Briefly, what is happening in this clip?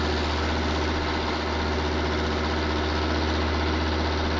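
Compact tractor engine started with the key.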